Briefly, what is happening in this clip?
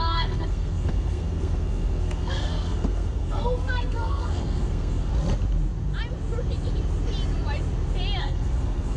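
Porsche 911 Targa 4 GTS's twin-turbo flat-six engine idling with a steady low rumble, with excited, wordless voices over it.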